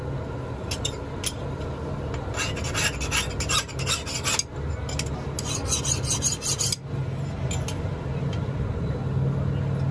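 Hand file rasping across the steel edge of an axe head in quick repeated strokes, in two runs about three and six seconds in, over a steady low hum.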